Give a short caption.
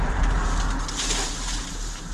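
Small, sharp clicks of a European robin's beak picking through a wooden feeder tray of grain and sunflower seeds, over a steady low rumble.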